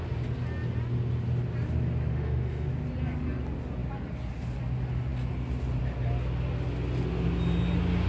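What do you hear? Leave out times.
Road traffic.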